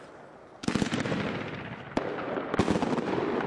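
Fireworks exploding: a quick cluster of sharp bangs about half a second in, a single crack midway, and another cluster of bangs about two and a half seconds in, over a steady crackling background.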